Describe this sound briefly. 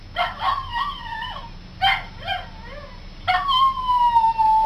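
A dog howling. Early on the calls are shorter and waver up and down in pitch.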